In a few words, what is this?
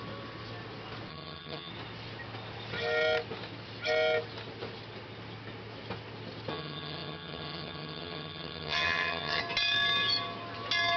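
train horn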